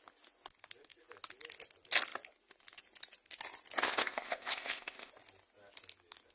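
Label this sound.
plastic wrapper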